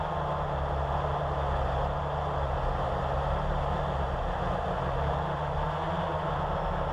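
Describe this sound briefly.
Blade 350 QX quadcopter's brushless motors and propellers running steadily in flight: a continuous buzzing whine whose pitch drifts slightly up and down as the motor speeds change.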